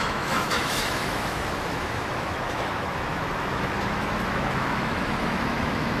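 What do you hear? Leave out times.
Steady noise of running cars and traffic.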